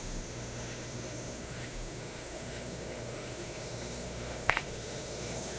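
Steady hiss of background ambience with a faint hum, and one sharp click about four and a half seconds in.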